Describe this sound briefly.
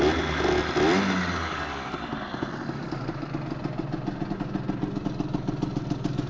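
Derbi Senda 50cc two-stroke moped engine, fitted with the stock exhaust and a TurboKit silencer, revved in five quick throttle blips.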